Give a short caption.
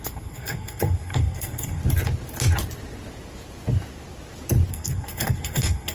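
Metal scissors snipping through fabric in short, irregular cuts.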